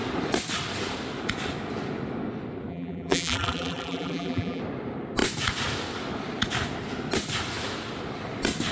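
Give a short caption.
Aerial fireworks shells bursting one after another: a string of sharp bangs at irregular spacing, sometimes two in quick succession, over a steady crackling hiss with each bang dying away.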